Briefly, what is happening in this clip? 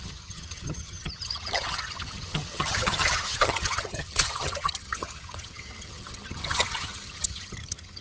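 A hooked chub splashing and thrashing at the surface beside an inflatable belly boat as it is played on a spinning rod and drawn into the landing net, with water sloshing around the boat in irregular bursts.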